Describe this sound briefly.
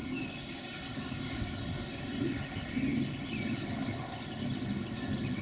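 A distant, steady low engine rumble with birds chirping over it.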